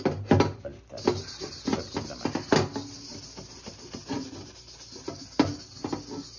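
A new cast iron wok being scrubbed by hand with soapy water in a steel sink: scratchy wet rubbing with several sharp knocks of the pan, while it is washed before seasoning. A steady hiss comes in about half a second in.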